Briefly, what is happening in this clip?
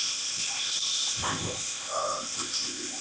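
Marinated chicken liver pieces deep-frying in hot oil.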